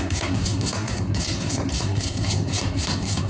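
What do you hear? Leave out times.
A deck of tarot cards shuffled by hand.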